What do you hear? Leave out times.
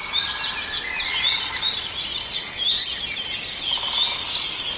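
Small birds chirping.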